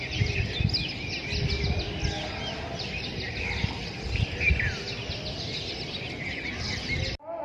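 Many small birds chirping over one another in a dense, busy chorus. Near the end the chirping stops abruptly, and a long held pitched sound begins that wavers at first and then holds steady.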